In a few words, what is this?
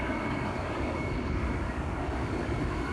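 jet aircraft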